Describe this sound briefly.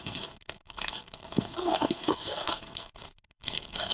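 Wood fire crackling faintly under a boiling pot, with irregular small pops and snaps.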